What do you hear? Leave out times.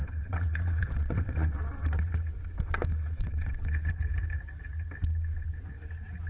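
Wind rumbling on the microphone and water rushing along the hull of an Alberg 30 sailboat under sail, with scattered knocks.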